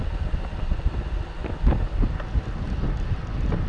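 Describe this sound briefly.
Wind buffeting the microphone of a bike-mounted camera riding in a racing pack at about 30 mph, a heavy low rumble. Scattered sharp clicks and ticks sound over it.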